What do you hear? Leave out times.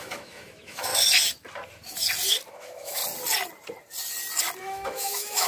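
Hand-milking a water buffalo.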